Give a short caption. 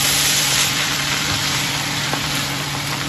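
Shredded bamboo shoots sizzling steadily in a frying pan as they are stir-fried with a wooden spatula, over a faint steady low hum.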